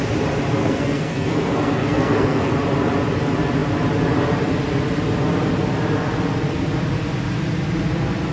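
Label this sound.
airplane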